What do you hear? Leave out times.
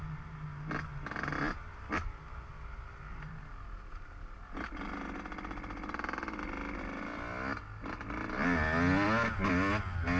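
Dirt bike engine being ridden.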